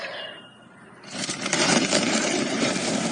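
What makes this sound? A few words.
skateboard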